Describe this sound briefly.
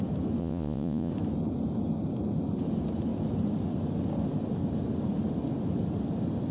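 Cabin noise of an Airbus A380-800 taking off, heard from inside the cabin: its four turbofan engines at takeoff thrust and the airflow make a steady, loud, low rumble through the takeoff roll and into the initial climb. The rumble eases slightly later on.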